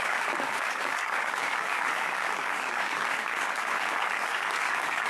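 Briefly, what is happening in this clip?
Audience applauding in a steady, sustained round of clapping.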